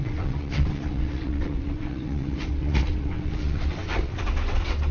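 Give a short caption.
A 1974 MZS passenger lift (1 m/s, 500 kg) running in its shaft, heard from inside the cab: a steady hum with a low rumble and scattered clicks and knocks.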